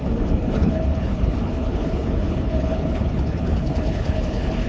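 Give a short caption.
Bharat Benz bus running at speed, its engine and road noise a steady low rumble.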